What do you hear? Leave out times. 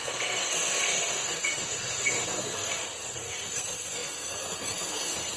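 LEGO toy train running along plastic track as it approaches: a steady whirring rumble with faint, evenly spaced clicks.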